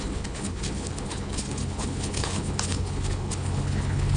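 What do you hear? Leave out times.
Light scattered clicks and soft rustling as a cat bats at a feather wand toy, over a steady low hum.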